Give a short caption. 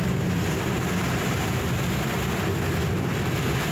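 Boat engine running steadily, a continuous low hum, heard from aboard a cruise boat under way, with wash and air noise above it.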